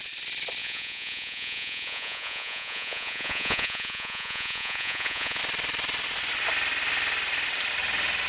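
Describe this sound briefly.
Steady high-pitched hiss with scattered sharp clicks.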